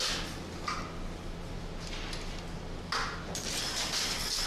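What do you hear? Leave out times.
Clattering, rustling handling noise with scattered sharp metallic clinks as gear and a work light are moved under a lifted truck, in two busy spells, over a steady low hum.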